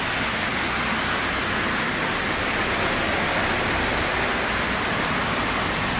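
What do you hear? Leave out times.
Steady rain falling: an even, unbroken hiss of rain during a night storm.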